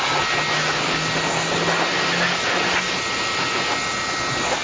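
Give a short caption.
Pressure washer jet spraying water onto a motorcycle to rinse off wash foam.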